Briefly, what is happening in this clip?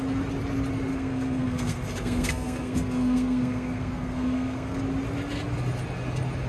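Tractor engine running steadily as it drives along, heard from inside the cab, its pitch shifting slightly a couple of times.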